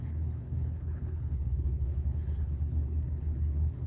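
Steady low mechanical rumble with a constant hum, as of an engine or machinery running without change.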